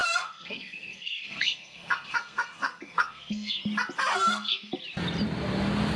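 Chickens clucking and calling in short repeated calls. About four and a half seconds in this gives way abruptly to the steady running noise of a motor scooter being ridden.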